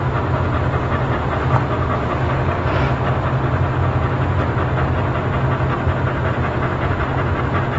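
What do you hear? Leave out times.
Boxer bitch in labour panting steadily and rapidly through her open mouth.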